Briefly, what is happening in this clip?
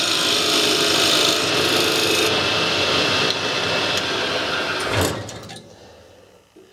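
Homemade wood lathe running while a turning tool cuts the spinning wooden blank: a steady rush of cutting over the motor's hum, with a few short breaks as the tool eases off.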